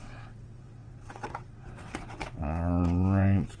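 A cardboard trading-card box being opened by hand, with soft rustling and light clicks from the packaging and the hard plastic case of the card inside. About two and a half seconds in, a man makes a drawn-out vocal sound.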